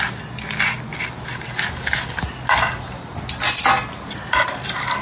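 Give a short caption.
Forks and a spoon working over a whole grilled snapper on a wooden board: scattered metal scrapes, clicks and taps as the flesh is pulled off the bones.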